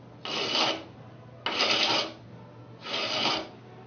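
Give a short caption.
Hand filing on a metal eccentric rod held in a bench vise.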